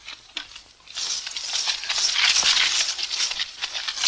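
A group of people's footsteps crunching and rustling through brush and undergrowth. A dense crackling of trampled leaves and twigs starts about a second in and is loudest in the middle.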